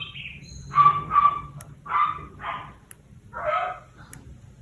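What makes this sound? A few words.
dog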